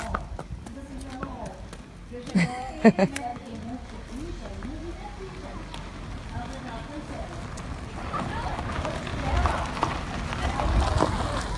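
Indistinct voices with one brief loud vocal outburst about two and a half seconds in, over footsteps and a pony's hooves walking on gravel and dirt.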